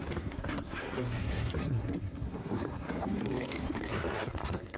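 Handling noise: the camera's microphone rubbing against clothing and a car seat, rustling with scattered knocks that bunch together near the end.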